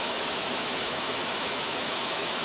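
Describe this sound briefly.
Homemade turbojet engine with an unlit afterburner fitted, running at power on a test stand.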